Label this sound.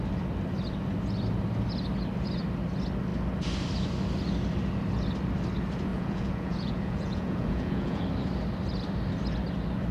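diesel locomotive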